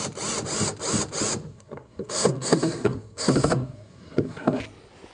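Cordless drill-driver run in short bursts of the trigger, driving screws into cabinet hardware, with a ratcheting mechanical buzz. There are several quick pulses at first, then three longer runs in the middle.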